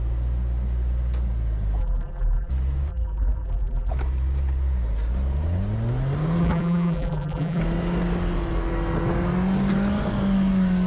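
Suzuki 4x4's engine heard close up from the bonnet, running steadily at low revs, then revving up about halfway through and held at high revs under load as it climbs the slope.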